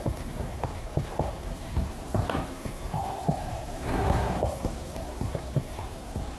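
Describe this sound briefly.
Night forest ambience recording: a steady, pulsing high insect trill, with scattered light clicks and rustles.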